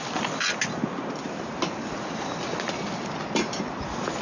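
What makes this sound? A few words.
grill grate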